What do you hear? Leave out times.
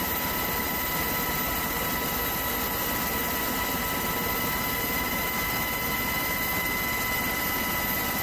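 MH-60S Seahawk helicopter running, a steady whine from its twin turboshaft engines and gearbox over the rotor noise, heard from inside the cabin.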